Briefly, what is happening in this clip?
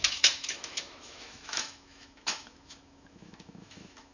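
Steel tape measure being extended and held against a wall, its blade rattling and scraping with small clicks.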